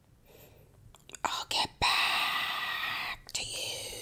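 A woman whispering: after a quiet start and a couple of small mouth clicks, a long breathy whisper starts about halfway in, breaks off briefly, and resumes near the end.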